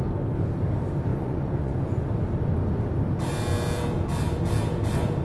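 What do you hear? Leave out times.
Steady low rumble of a car ferry's machinery heard on its open vehicle deck while docking.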